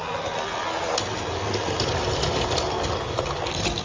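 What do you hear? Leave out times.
HO-scale model WAG-9 electric locomotive running along the track: a steady low hum with clicks from the wheels over the rails.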